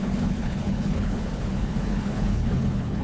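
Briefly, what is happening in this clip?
Car engine and road noise heard from inside the moving car's cabin: a steady low hum over a rushing haze.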